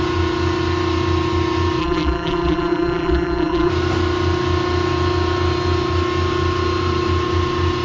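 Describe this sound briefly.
Large industrial machine running.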